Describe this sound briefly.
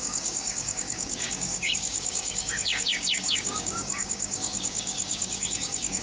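Forest ambience.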